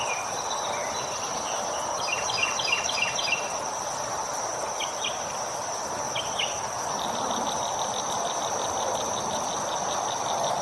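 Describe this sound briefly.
Wetland ambience: a steady high-pitched insect drone with stretches of fast pulsed insect trills. Scattered short bird chirps and a few brief downward-sweeping calls sound over a continuous soft background hiss.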